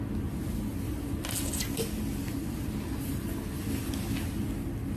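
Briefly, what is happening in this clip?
Several light clicks and knocks as graduated cylinders are picked up and set down on a lab bench, heard over a steady low rumble.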